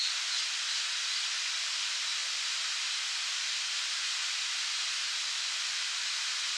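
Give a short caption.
Park fountain's water jets splashing steadily into the pond basin, a constant hiss of falling spray.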